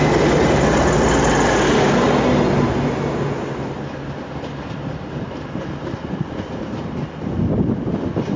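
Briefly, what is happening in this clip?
V/Line VLocity diesel multiple unit passing close along the platform: a steady diesel engine drone with wheel and rail noise.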